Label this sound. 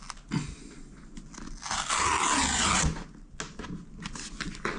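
cardboard box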